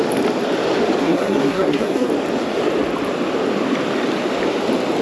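Surf washing up the beach: a steady rush of breaking waves and foam.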